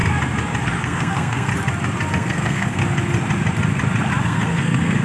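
A small engine running steadily at idle.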